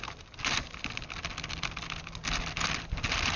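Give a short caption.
Clear plastic zip-top bag crinkling and rustling in irregular bursts as asparagus is shaken out of it into a small steamer pot.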